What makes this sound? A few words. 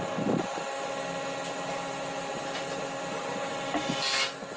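power tool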